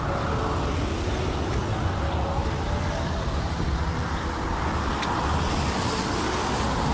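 Road traffic: cars passing on a city street, a steady rush of tyre and engine noise that swells and peaks as a car goes by near the end.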